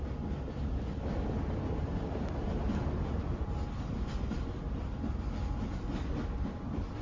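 A steady, fairly loud low rumbling noise with no clear pitch.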